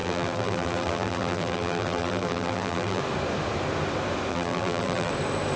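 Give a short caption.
Kuhlmeyer TBS weld-dressing sanding machine running: a steady, even rushing noise with a low motor hum beneath.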